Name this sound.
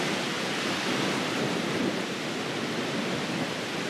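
wind and waves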